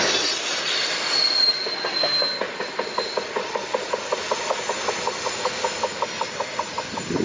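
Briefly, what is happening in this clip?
Freight train of tank cars and gondolas rolling past close by, a dense steady roar of steel wheels on rail.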